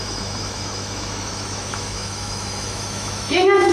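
Steady electrical mains hum with faint hiss during a pause, and then a person's voice starting near the end.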